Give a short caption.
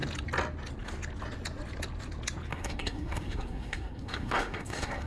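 Plastic ice cream wrappers crinkling and rustling in small scattered crackles.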